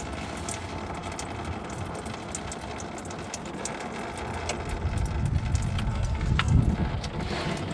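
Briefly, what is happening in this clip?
Engine coolant draining from a 2002 Subaru Outback in a thin stream into a plastic drain pan: a steady trickle and splash of liquid.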